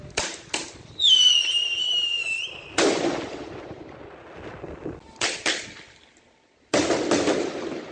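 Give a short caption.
Fireworks and firecrackers going off between buildings.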